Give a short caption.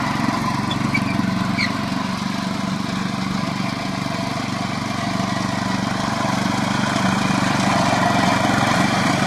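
Struck MagnaTrac mini crawler dozer's small gas engine running steadily as the machine is driven.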